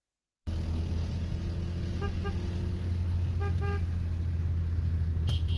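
Loud, steady low drone of a car driving, starting abruptly under half a second in, with a car horn giving two quick double toots about a second and a half apart and a higher-pitched toot near the end.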